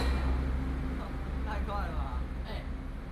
瑞芳車站, New Taipei City - On the platform
Ruifang District, New Taipei City, Taiwan, 13 November 2012, 19:04